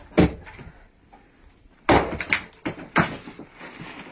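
Axe chopping firewood on a wooden chopping block. A sharp chop comes about half a second in, then a louder strike with a few quick knocks right after it about two seconds in, and another knock a second later.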